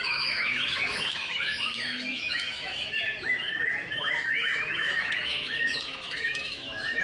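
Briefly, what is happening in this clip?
White-rumped shamas singing continuously in contest cages: a loud, dense stream of varied whistles, trills and chattering notes with no pause.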